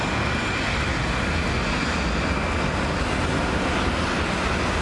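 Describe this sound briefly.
Airbus A320 jet engines spooling up for take-off.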